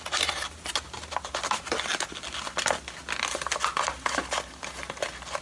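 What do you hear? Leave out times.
A sheet of white paper rustling and crinkling as it is folded and creased by hand, in scattered short crackles.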